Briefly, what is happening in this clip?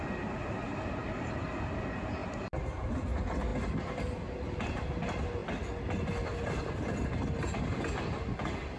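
Train running past on the rails.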